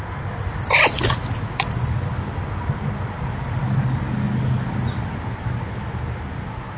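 A steady low outdoor rumble, broken about half a second in by a short, loud animal call, with a sharp click just after it and faint high chirps near five seconds in.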